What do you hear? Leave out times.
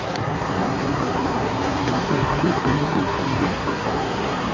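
Road traffic passing, with people talking in the background.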